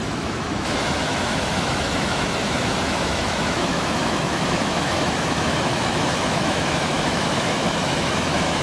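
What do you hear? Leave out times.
Sgwd Clun-Gwyn waterfall rushing, a loud steady roar of falling water.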